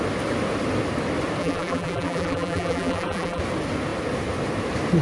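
Steady hiss of heavy rain. Near the end there is a brief low sound.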